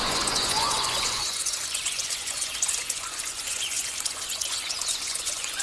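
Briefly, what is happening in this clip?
Forest ambience.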